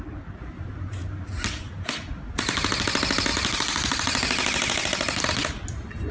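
Toy rifle firing: two single shots about a second in, then a rapid full-auto burst of about fifteen shots a second lasting some three seconds.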